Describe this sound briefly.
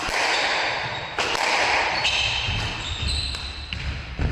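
Squash rally: the ball being struck by racquets and smacking off the court walls in quick, echoing hits, with sneakers squeaking on the wooden floor. Two rallies.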